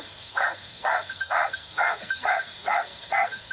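A child imitating a dog's barking: about ten short barks in a steady run, roughly two a second.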